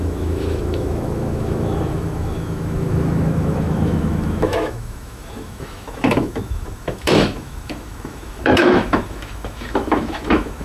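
Hood of a Jeep Wrangler being lowered and shut: several sharp knocks and clunks over the second half, after a steady low hum that stops about four and a half seconds in.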